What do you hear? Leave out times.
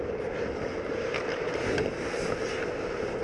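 Ice hockey skates carving and scraping on the ice close to the net, with a few sharp clacks, over a steady background hum.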